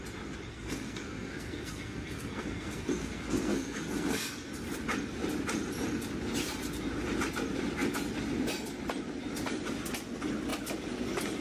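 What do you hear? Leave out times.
GE B23-7 diesel-electric locomotive running past at close range, its diesel rumbling under a steady clicking of wheels over rail joints.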